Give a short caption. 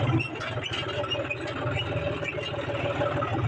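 John Deere 5050D tractor's three-cylinder diesel engine running steadily, heard from the driver's seat, with scattered short high squeaks over it.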